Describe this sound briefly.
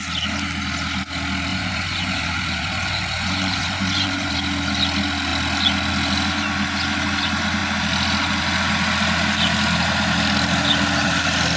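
Sonalika DI-50 RX tractor's diesel engine running steadily while it tills a wet, muddy paddy field.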